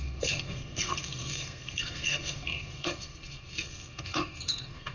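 Wooden spatula stirring a thick sesame-jaggery mixture in a steel kadhai, with irregular light knocks and scrapes of wood against the metal pan.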